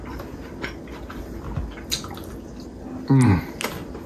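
A man eating a mouthful of rice and fish, with faint wet mouth sounds and small clicks. About three seconds in comes a loud, short 'mmm' of enjoyment that falls in pitch.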